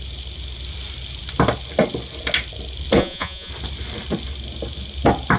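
A Delta faucet handle being worked onto its valve stem: a series of sharp clicks and knocks as it seats, the loudest about three seconds in.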